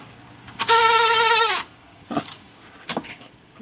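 IBM Model C electric typewriter running, its dry, unlubricated mechanism giving one loud, slightly wavering squeal about a second long near the middle, with sharp mechanical clicks just before and twice afterwards.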